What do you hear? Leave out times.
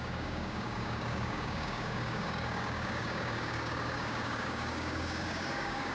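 Vintage bonneted Scania trucks' diesel engines running as the trucks drive past, engine pitch rising as they accelerate away.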